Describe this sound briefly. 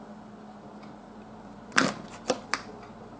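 Paper and cardboard packaging being handled and unwrapped.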